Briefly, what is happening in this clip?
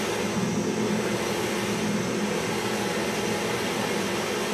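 Handheld butane gas torch burning with a steady hiss, its flame heating the drum of a small traditional popcorn machine.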